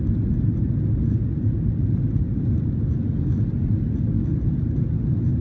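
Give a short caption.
Boeing 737-800's CFM56 jet engines heard from inside the cabin while the airliner taxis.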